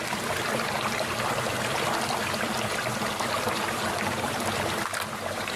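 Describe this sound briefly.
Water swirling and gurgling steadily down a whirlpool hole, with a few sharp clicks now and then.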